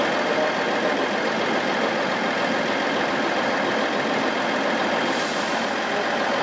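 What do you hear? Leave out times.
Steady running noise of a train standing at a station platform with its engine or equipment idling.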